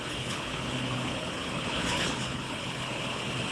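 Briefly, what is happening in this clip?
Peat loading plant running, conveyor belts and machinery giving a steady mechanical hum.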